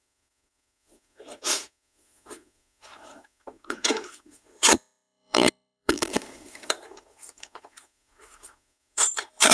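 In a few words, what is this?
impact wrench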